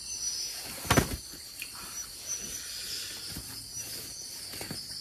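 A steady high-pitched chorus of night insects such as crickets, with one sharp knock about a second in.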